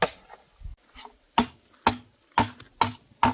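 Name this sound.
chopping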